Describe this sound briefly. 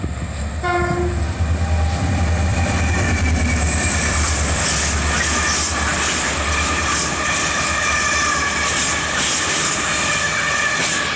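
Class 333 diesel locomotive passing with a long intermodal freight train of mostly empty container flat wagons.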